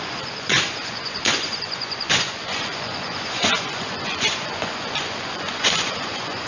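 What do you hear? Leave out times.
Footsteps through forest floor litter and undergrowth.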